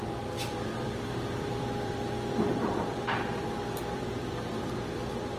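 Woodworking shop machinery running: a steady electric-motor hum, with a few light knocks.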